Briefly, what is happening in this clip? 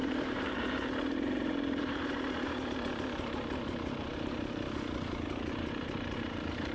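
Dirt bike engine running at low, steady revs on an easy ride, heard close up from the bike itself, with a child's mini dirt bike running just ahead.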